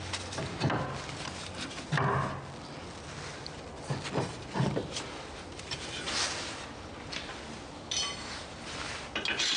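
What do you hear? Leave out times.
Metal clinks and knocks as the splined end of a front CV drive shaft is worked into the wheel hub.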